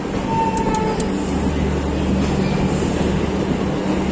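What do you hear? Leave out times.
Train horns blowing in several long blasts over the running rumble of a moving Indian Railways passenger train.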